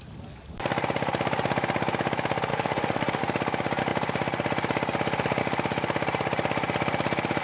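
Fishing boat's engine running at a steady, rapid thumping beat of roughly ten pulses a second. It cuts in abruptly about half a second in and cuts out near the end.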